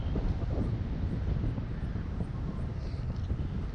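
Wind buffeting the camera's microphone in flight under a tandem paraglider: a loud, steady low rumble.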